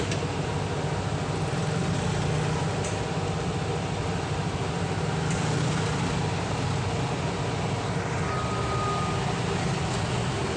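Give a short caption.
Steady drone of idling engines on a ferry's enclosed vehicle deck: motorcycles running in line together with the ship's own engines.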